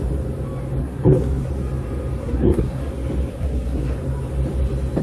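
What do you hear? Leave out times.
Inside a Tobu 200-series Ryomo limited express car rolling slowly: the train's steady low running hum with a faint steady tone, and scattered short knocks.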